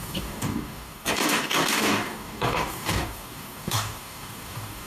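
Handling noise of kitchen things: a cluster of knocks, clicks and rustles about one and a half to two seconds in, then a few single sharp clicks, the last near the end as a spatula is worked in a plastic tray of raw chicken mince.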